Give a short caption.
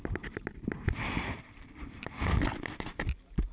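Handling noise from a body-worn action camera as its wearer walks on a dirt path: irregular knocks and scrapes against the camera, over gusts of wind on the microphone.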